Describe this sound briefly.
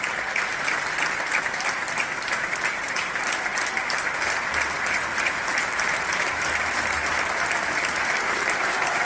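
A large stadium crowd applauding steadily.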